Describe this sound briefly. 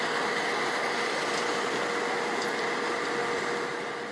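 Steady mechanical drone of idling engines or machinery.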